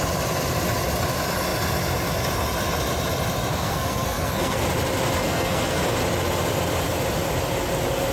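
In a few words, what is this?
combine harvester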